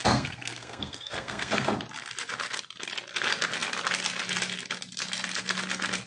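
A small plastic seasoning sachet crinkling continuously as fingers work it open, a fast, dense crackle.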